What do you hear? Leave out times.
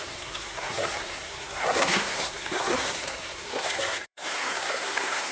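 Shallow stream running and trickling over a small spill of leaves and stones.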